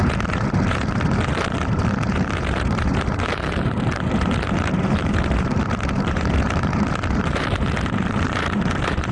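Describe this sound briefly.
Wind buffeting the action camera's microphone and tyres rumbling over a dirt road during a fast mountain-bike descent at about 40 to 50 km/h, with frequent knocks and rattles over bumps.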